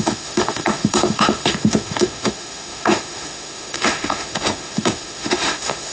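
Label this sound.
slime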